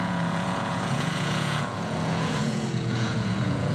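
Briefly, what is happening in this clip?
A lifted Ford mud truck's engine running hard under load through a mud pit, its note holding high and wavering a little as the throttle changes.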